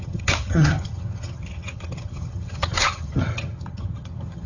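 Oyster knife scraping and prying against a hard oyster shell as it is worked open by hand, with two sharp clicks of blade on shell, about half a second in and again at three seconds.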